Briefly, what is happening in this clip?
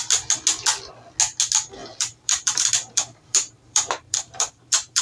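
Two Beyblade Burst spinning tops clashing in a plastic stadium.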